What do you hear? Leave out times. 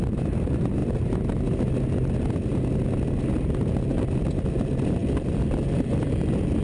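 Mazda MX-5's four-cylinder engine running hard on a fast lap, mixed with tyre and wind rush heard from the open cockpit. The sound is loud and steady throughout, with only faint changes in engine pitch.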